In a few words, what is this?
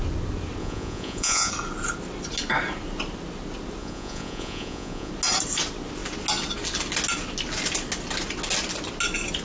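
fork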